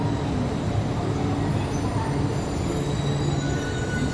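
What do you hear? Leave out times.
E4 series double-decker Max Toki Shinkansen rolling slowly into the platform and squealing as it brakes, over the rumble of the passing cars.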